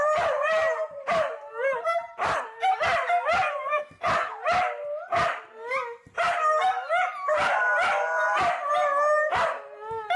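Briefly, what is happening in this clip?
Four dogs howling together, their long, wavering howls overlapping at different pitches.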